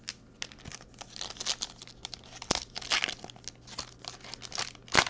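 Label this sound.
foil wrapper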